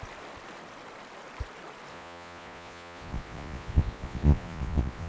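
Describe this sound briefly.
Steady rushing of river rapids, the backing track under the video.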